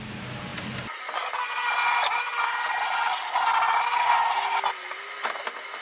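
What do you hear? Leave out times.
Power drill with a right-angle head and sanding drum sanding inside a fiberglass boat hull. It runs in stretches that change abruptly.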